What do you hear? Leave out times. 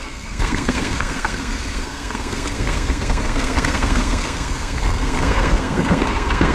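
Wind rushing over the camera microphone, with the tyre rumble and rattling of a mountain bike riding fast down a dirt trail.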